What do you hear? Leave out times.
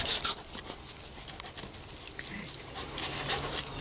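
Greyhounds' paws pattering and scuffing as the dogs run about the yard, in many quick irregular clicks.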